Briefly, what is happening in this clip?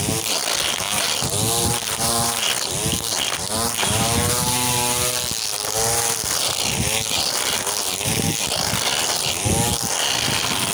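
Small electric string trimmer with its motor in the head, whining as it cuts grass and weeds.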